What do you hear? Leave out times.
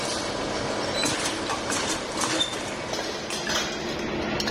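Sheet-metal air filter parts clinking and clattering against each other as they are handled, in many irregular clinks with short metallic pings.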